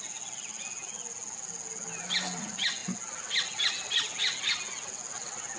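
White-fronted woodpecker giving a quick series of about seven short, sharp calls, roughly three a second, starting a little before halfway. Under it runs a steady high insect buzz.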